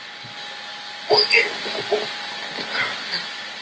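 Low steady hiss, then a sudden loud knock about a second in, with a short burst of indistinct voice right after it.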